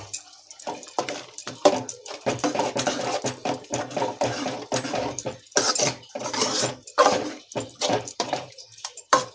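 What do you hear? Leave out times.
Steel ladle stirring and scraping thick curry around a steel kadai.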